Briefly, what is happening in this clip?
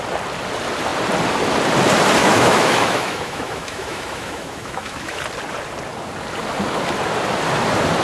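Ocean surf breaking on a sandy beach.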